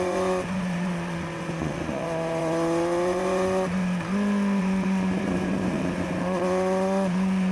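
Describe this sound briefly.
Kawasaki Z900 inline-four engine through a LeoVince LV10 Carbon slip-on exhaust, accelerating through the gears: the note climbs and drops sharply at each upshift.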